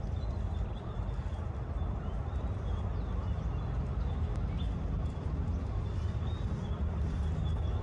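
Steady low outdoor rumble with a fainter hiss above it, and a few faint short high chirps.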